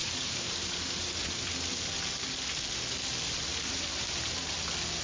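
Waterfall water falling and splashing, a steady even rushing hiss.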